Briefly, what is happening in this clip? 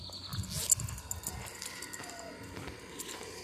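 Birds chirping in short high calls.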